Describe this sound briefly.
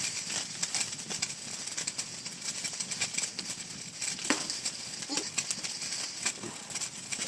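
Foil tea sachet crinkling as it is torn open and handled, over a steady hiss with many small crackles.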